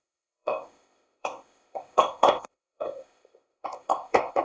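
Knife blade drawn through raw semolina batter in a glass dish, cutting it into squares: about ten short, quiet scraping strokes, with one sharp click of the blade on the glass about two and a half seconds in.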